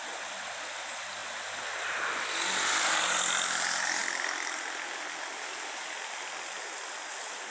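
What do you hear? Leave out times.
Steady rushing of muddy floodwater pouring through the culvert arches of a flooded low-water crossing.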